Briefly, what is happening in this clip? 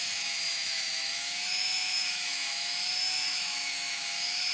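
Handheld rotary tool spinning a sanding drum against the edge of a plywood saw handle: a steady high-pitched whine whose pitch sags and recovers as the drum is pressed into the wood.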